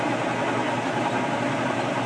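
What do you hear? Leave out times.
Top-loading washing machine running with a water load, a steady motor hum and churn from the tub.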